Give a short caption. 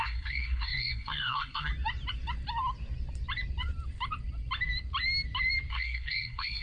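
A chorus of coyotes yipping and howling: many short, high yips that sweep up and drop, overlapping with no break, over a steady low rumble.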